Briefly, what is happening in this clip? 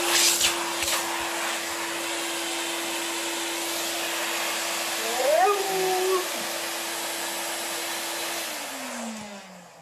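Vacuum cleaner running with a steady motor hum and suction noise as it is pushed over a hard floor.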